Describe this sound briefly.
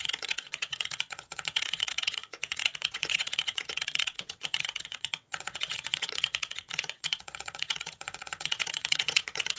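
Steady fast typing on a Mont Cervin custom mechanical keyboard with linear Cherry Wyse Black switches in a carbon fiber plate.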